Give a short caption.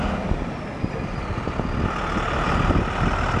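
A Sterling refuse truck's Cummins 5.9-litre inline-six diesel running, with a few short hisses or clicks along the way.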